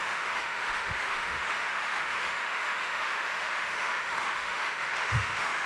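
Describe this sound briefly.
Large audience applauding steadily and at length, with a few cheers rising over the clapping.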